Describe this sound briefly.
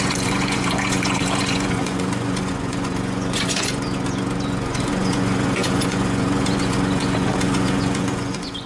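Small electric motor inside a toy model engine.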